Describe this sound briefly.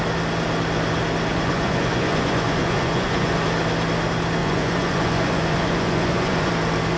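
Caterpillar D5K track-type dozer's diesel engine running steadily as the machine crawls onto a trailer, with a few short clanks and clicks.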